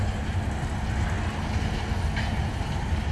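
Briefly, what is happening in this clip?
Freight train of tank cars and covered hopper cars rolling past at low speed: a steady low rumble and hum, with scattered wheel clicks over the rails.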